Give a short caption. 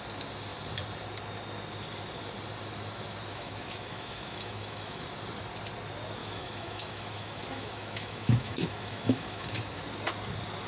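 Scattered sharp metallic clicks and clinks from a hand flaring tool's steel clamping bar and yoke and a copper pipe being handled, as the flared pipe is taken out of the clamp bar.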